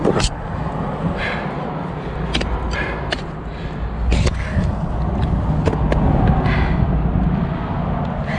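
Ice axe picks striking into waterfall ice: scattered sharp chops and knocks, two close together just after the start and a strong one about four and a half seconds in, over a steady low rush of noise.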